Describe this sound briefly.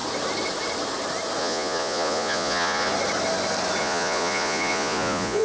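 Scattered bird and wild animal calls over a steady outdoor background.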